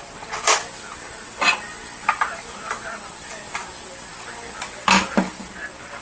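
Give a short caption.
Hard plastic clicks and knocks as a folding portable speaker is unfolded, handled and set down on a wooden table: irregular.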